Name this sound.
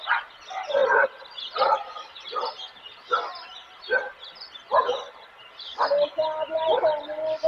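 animal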